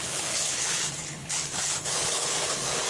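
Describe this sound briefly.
Tissue paper rustling and crinkling in uneven surges as hands pull it out of a humidor.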